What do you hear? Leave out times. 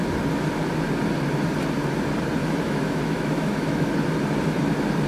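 Steady background hum and hiss, with a faint steady tone running through it and no distinct events.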